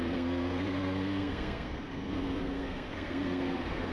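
Motorcycle engine pulling under throttle over rough off-road ground, its revs climbing, easing off about one and a half seconds in, then picking up briefly twice more, over steady wind and road noise.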